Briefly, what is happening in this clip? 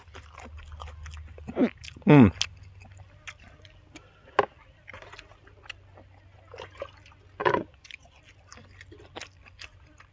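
Close-up eating sounds: a person biting and chewing boiled chicken, long-bean salad and raw vegetables, with irregular crisp crunches and mouth clicks.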